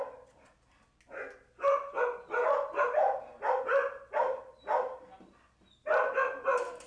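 Dogs barking repeatedly in a shelter's kennel area: runs of short, quick barks with a gap of about a second just past four and a half seconds in, then more barking near the end. Faint.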